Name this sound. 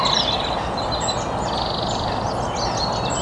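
birds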